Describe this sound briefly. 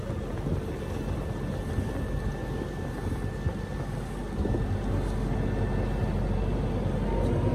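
Small fishing boat's engine running at idle.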